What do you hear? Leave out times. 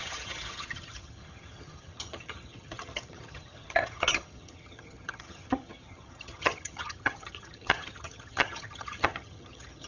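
Kitchen knife chopping on a wooden cutting board.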